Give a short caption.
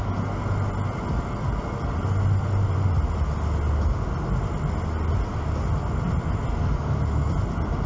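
Road noise inside a car cabin at motorway speed: a steady low rumble of tyres and engine.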